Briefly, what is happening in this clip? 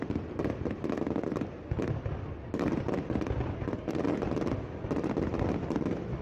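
A fireworks display going off in quick succession: a dense, continuous run of bangs and crackles with no real pause.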